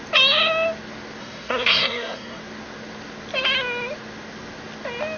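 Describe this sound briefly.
A grey tabby domestic cat meowing repeatedly.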